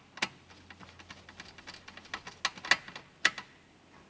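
Small screwdriver tightening the clamp screw of a PCB screw terminal block on a wire, heard as a string of light, irregular clicks and ticks.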